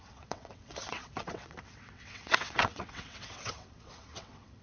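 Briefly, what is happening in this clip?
Paper inserts, a cardboard CD sleeve and clear plastic bags being handled: irregular crinkling and rustling with light taps and clicks.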